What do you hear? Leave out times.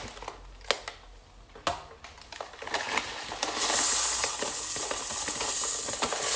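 Crinkling and rustling of a plastic food bag handled at the kitchen sink.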